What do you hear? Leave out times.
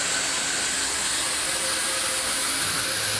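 Fadal VMC4020HT vertical machining center's spindle running, its whine stepping up in pitch as the spindle speed is raised to nearly 10,000 rpm, holding steady.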